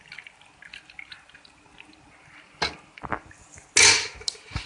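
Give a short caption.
Melted desi ghee dripping and trickling through a steel mesh strainer into a pot.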